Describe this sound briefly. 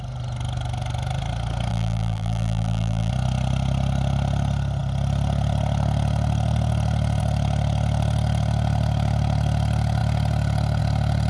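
Ford 4610 tractor's three-cylinder diesel engine working as the tractor ploughs through a flooded rice paddy.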